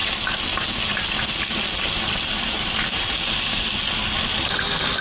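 Frozen chicken pieces sizzling in hot oil in a karahi: a steady hiss with a few small scattered pops.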